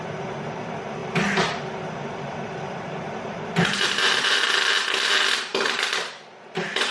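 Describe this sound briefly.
MIG welder arc crackling in short bursts while a nut is welded onto a seized bolt.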